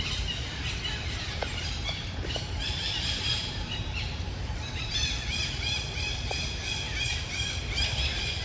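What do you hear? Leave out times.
Outdoor ambience: many high, quick chirping calls repeating over a steady low rumble.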